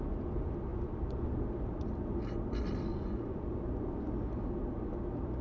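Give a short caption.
Steady low rumble of road and engine noise inside a car cruising at highway speed, mostly tyres on pavement.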